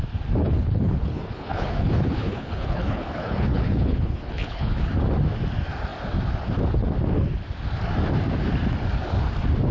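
Sea surf breaking and washing over shore rocks in repeated surges, with wind buffeting the microphone.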